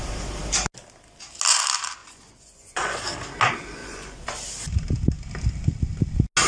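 Short household clips cut together with brief silent gaps. The loudest part, near the end, is a steel saucepan of eggs boiling on an electric stove: a run of irregular low bubbling knocks.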